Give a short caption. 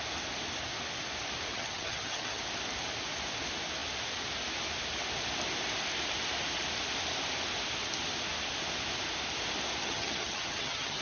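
Heavy rain pouring steadily onto a street, lawns and trees, a dense even hiss.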